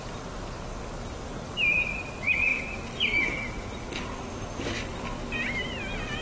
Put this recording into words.
more evening birds...almost time to take the gods for a walk...